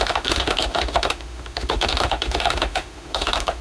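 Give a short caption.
Typing on a ROYCHE Disney Mickey Mouse retro membrane keyboard with round typewriter-style keycaps.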